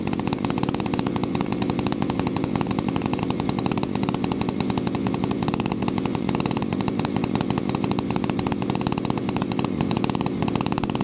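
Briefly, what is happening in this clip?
NGH GT35 35cc single-cylinder two-stroke gas engine on an RC model plane running on its first break-in run, with the propeller spinning. It holds a steady speed.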